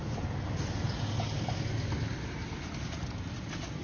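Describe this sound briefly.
Steady low motor rumble, with faint taps of plastic cups and lids being handled.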